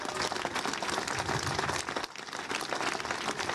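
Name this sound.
crowd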